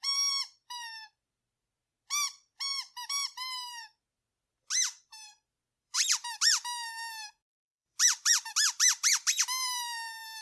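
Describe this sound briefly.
Rubber squeaky dog toy being squeezed over and over: short, high squeaks in quick clusters, each dipping in pitch.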